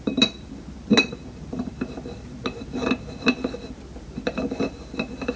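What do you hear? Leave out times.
Stainless-steel whipping siphon (espuma bottle) having its head fitted and screwed down tight.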